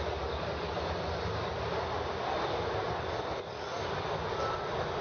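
Steady city street noise with a low engine rumble from traffic or idling vehicles.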